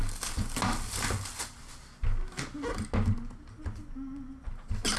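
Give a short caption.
Wrapping being torn and crinkled off a metal trading-card tin, with irregular clicks and knocks as the tin and its lid are handled and set down on a glass counter.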